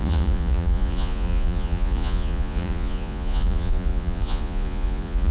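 Five single computer mouse clicks, spaced about a second apart and unevenly, over a low steady background hum.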